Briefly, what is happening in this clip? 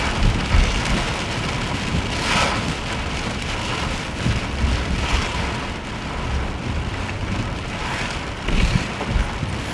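Heavy rain on a moving car, heard inside the car: a steady wash of rain and wet-road tyre noise that swells and fades irregularly.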